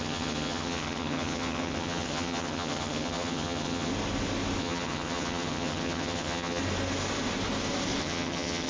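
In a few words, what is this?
train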